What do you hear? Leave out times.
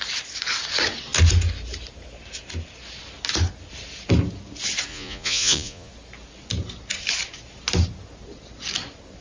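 Playing cards being flipped, dealt and laid down on a hard countertop: irregular light snaps and taps.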